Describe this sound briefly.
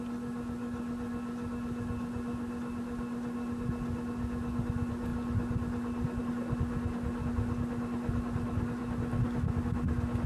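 Dayton 4C854 (Leading Edge Hi-Tech II) 56-inch commercial ceiling fan running, its motor giving a steady electrical hum with fainter higher whine tones.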